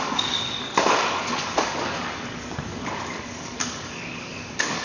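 Tennis rally: the ball is struck by rackets and bounces on the hard court, a series of sharp pops spaced a second or two apart that echo in the large hall. A short high squeak comes about half a second in.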